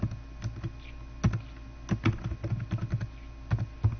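Typing on a computer keyboard: a run of irregular keystrokes as a user name and password are entered.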